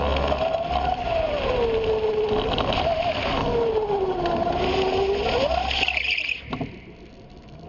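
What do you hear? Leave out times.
Electric go-kart's three-phase motor and controller whining as it drives, the pitch rising and falling several times with speed, over tyre and road rumble on paving.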